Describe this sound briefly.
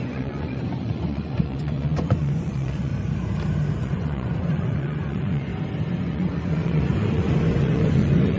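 Street traffic: steady road noise.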